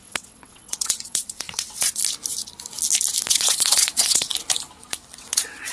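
Clear plastic wrap being pulled and peeled off a smartwatch by hand: a run of crackles and sharp clicks, thickest a little past halfway.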